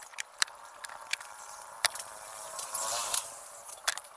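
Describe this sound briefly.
Small bow-frame hand saw cutting through a thin bamboo tube: an irregular run of short rasping strokes and clicks.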